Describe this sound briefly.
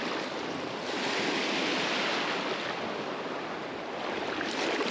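Shallow seawater sloshing and lapping, with wind on the microphone.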